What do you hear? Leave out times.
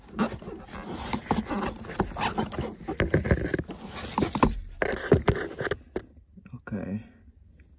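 Razor blade slicing and scraping through the rubber insulation pad around a car's airbag controller, in irregular strokes with rustling and clicking from hands and wiring.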